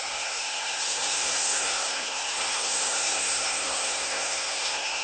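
DeWalt sliding miter saw running at full speed and cutting through a wooden board, a steady motor whine under the rasp of the blade as it is pushed back through the wood. Right at the end the trigger is released and the motor pitch starts falling as the blade winds down.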